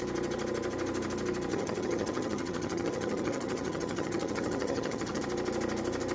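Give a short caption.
Lapidary grinding machine running steadily, an agate being ground on its 80-grit wheel. The motor hum is steady, with a slow regular pulsing.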